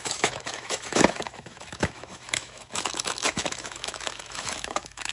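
Plastic wrapper crinkling and crackling as a blind-box figure is unwrapped by hand. The rustling comes in irregular crackles that grow denser about two and a half seconds in.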